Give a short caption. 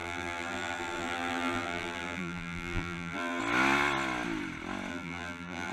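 Honda CRF250 dirt bike's single-cylinder four-stroke engine being ridden, its revs rising and falling again and again as the throttle opens and closes.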